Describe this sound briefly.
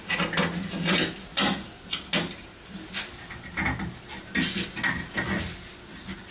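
Irregular light clicks, taps and scrapes of a metal hacksaw blade and frame being handled as the blade is fitted into the frame, with a few sharper clicks scattered through.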